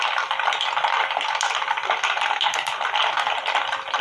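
Hot oil sizzling and crackling in a pan as something fries in it, a steady dense patter of tiny pops.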